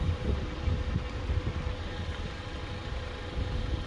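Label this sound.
car engine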